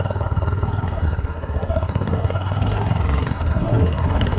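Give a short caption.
An approaching Tamil Nadu Express train: a steady low locomotive hum that grows louder.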